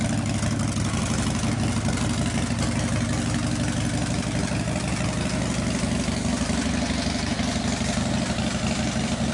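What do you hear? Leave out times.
Harley-Davidson Dyna Super Glide's V-twin engine idling steadily with a regular pulse.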